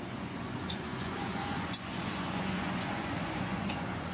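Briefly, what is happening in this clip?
Hammer and sledgehammer blows on red-hot rebar steel held in tongs on a steel anvil.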